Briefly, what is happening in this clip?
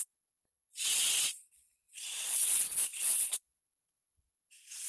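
Compressed-air blow gun blasting air through the passages of a small-engine carburetor during cleaning. Three longer hissing blasts.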